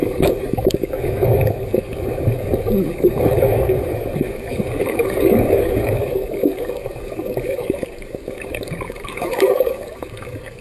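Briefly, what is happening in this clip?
Muffled sloshing and gurgling of water heard through a camera held underwater while a person swims, with a few sharp knocks now and then.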